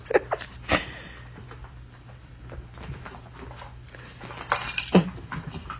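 Kittens scampering and pouncing on a rug and a carpeted cat tree: scattered light thumps and scrabbling of small paws, with a short flurry about four and a half seconds in.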